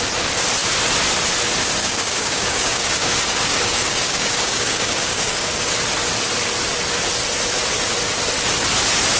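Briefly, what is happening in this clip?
Beef steaks sizzling in a hot grill pan with butter and garlic: a steady frying hiss, swelling louder briefly a few times, with a faint steady hum underneath.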